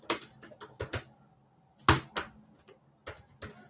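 Typing on a computer keyboard: irregular key clicks, with a louder clack about two seconds in.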